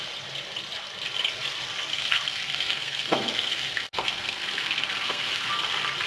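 Blackfin scad (ikan selar papan) deep-frying in hot oil in a wok: a steady, loud sizzle of bubbling, spitting oil, with a momentary dropout about three and a half seconds in.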